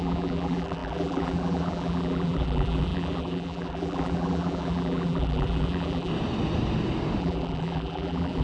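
Wind rushing and buffeting the microphone, with choppy lake water lapping around a kayak.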